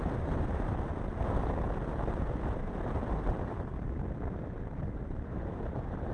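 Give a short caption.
Engine and propeller of a large RC Quaker model airplane running steadily in flight, heard from a camera riding on the plane and mixed with heavy wind rush.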